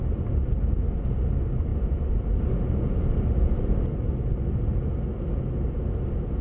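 Steady low engine and tyre noise heard from inside a car's cabin as it drives slowly over snow-covered streets.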